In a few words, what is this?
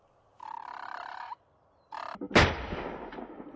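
turkey and shotgun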